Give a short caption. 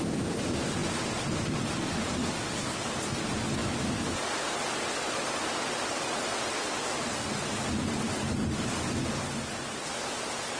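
Heavy rain falling steadily in a thunderstorm.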